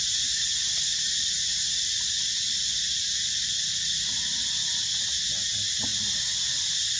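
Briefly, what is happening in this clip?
Steady, loud, high-pitched drone of an insect chorus in the trees, with a few faint short animal calls now and then.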